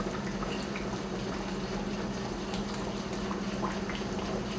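Salt cod pieces poaching in olive oil in a frying pan, the oil bubbling softly with scattered small pops and crackles, over a steady low hum. This is the gentle half-cooking stage of bacalao al pil pil.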